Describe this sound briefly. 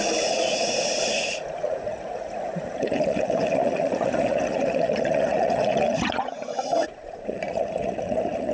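Scuba diver breathing through a regulator underwater: several short hissing inhales alternate with long bubbling exhales.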